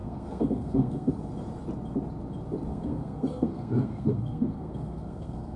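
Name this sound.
train wheels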